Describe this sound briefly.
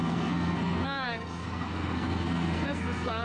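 Engine of a Craftsman riding lawn mower running steadily as it drives across the lawn, its pitch wavering slightly.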